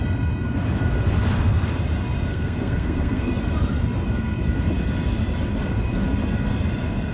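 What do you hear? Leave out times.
Long double-stack container freight train rolling past: a steady rumble of steel wheels on rail with the clickety-clack of the cars, over a steady high ringing.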